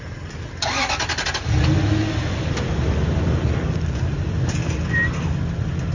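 Car engine starting about a second in, then idling steadily.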